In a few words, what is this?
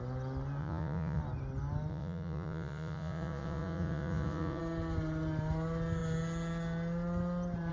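model airplane engine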